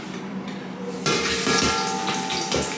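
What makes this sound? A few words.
frying oil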